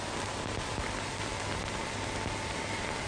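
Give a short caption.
Steady hiss and hum of an old optical film soundtrack, scattered with sharp crackles and clicks, under a faint long-held high tone.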